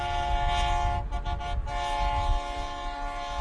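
Mount Washington Cog Railway train's multi-note horn sounding. A long blast breaks into a few short toots about a second in, then a second long blast that cuts off near the end, over a low rumble.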